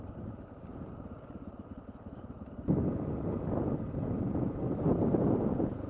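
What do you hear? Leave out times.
Honda XR650L's single-cylinder four-stroke engine running under way on a gravel road, with wind and road noise on a helmet-mounted camera.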